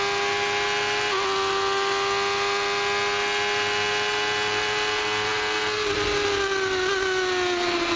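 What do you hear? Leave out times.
Formula 1000 race car's 1000cc motorcycle engine at full throttle on track, heard from the cockpit.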